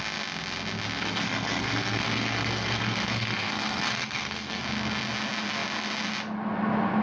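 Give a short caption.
Electric arc welding on an ATV frame.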